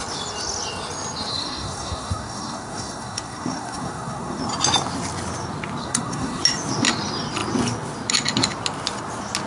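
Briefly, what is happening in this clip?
Irregular small metallic clicks and clinks of hand tools and parts against a motorcycle's front brake caliper as it is reassembled.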